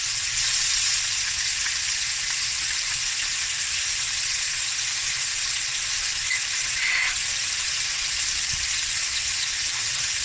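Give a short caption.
Boerewors sausage, red onion and jalapeños sizzling steadily in a hot pan with hot sauce and chutney just added.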